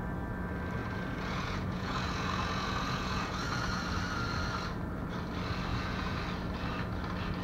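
Small tracked robot's electric gear motors whirring as it drives off, starting about a second in. The whirring breaks off briefly about four and a half seconds in, then resumes in short stretches.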